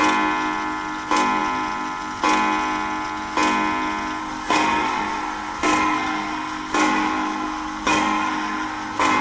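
Ansonia mantle clock striking the hour: a slow, even run of strikes about one a second, each ringing and dying away before the next. Eleven fall here and the twelfth follows just after. The strike counts twelve o'clock while the hands stand at half past, a sign that the strike train is out of step with the hands, as it can be on a clock with no self-correcting mechanism.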